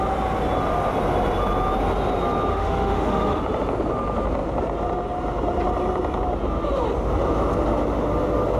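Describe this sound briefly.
Heavy diesel engine of a loaded Hyundai dump truck running with a steady rumble.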